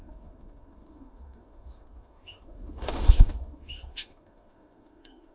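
Bird wings flapping at a garden feeder: one loud burst of wingbeats a little past halfway as birds take off, with faint short high chirps around it.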